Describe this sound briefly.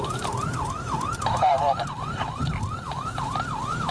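Police car siren on a rapid rising-and-falling yelp, heard from inside a patrol car in pursuit.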